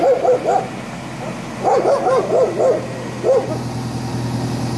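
A dog barking in quick runs of four or five short yaps, a pause of about a second between runs and a single bark near the middle, over a steady low hum.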